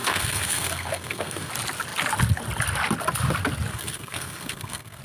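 Wet gill net laden with sea urchins being hauled up over a small boat's gunwale: water splashing and dripping off the mesh, with many small irregular taps and knocks.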